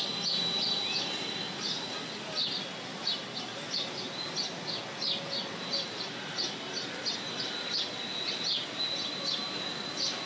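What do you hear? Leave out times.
Small birds chirping.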